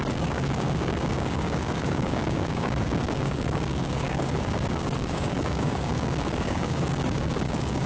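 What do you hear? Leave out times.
Helicopter engine and rotor noise heard from inside the cockpit in steady low flight: a loud, even drone with a constant low hum.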